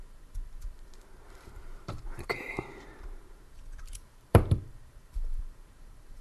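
Small clicks and taps of an aluminum-scaled Benchmade Griptilian folding knife and a screwdriver being handled while trying to seat the pivot. One louder knock comes just before two-thirds of the way through, as the brass-handled driver is set down on the table.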